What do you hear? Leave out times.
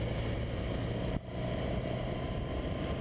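Motorcycle engine running steadily while riding up a winding mountain road, with wind rushing over the microphone.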